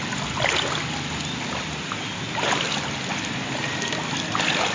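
Floodwater sloshing and splashing as a person wades through it, with a splash every second or two.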